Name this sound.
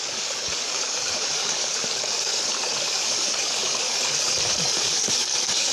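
river water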